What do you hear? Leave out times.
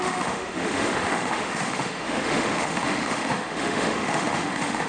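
Diesel freight locomotive's horn sounding a series of short blasts.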